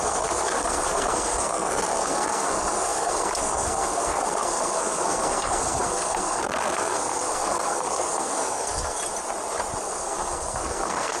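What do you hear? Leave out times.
Violent tornado passing directly over a house: a loud, steady rush of wind like a passing train.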